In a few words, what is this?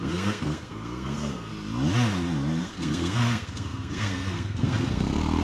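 motorcycle engine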